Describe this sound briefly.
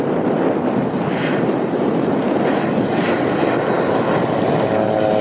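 Antonov An-2 biplane's nine-cylinder radial engine and propeller on a low pass.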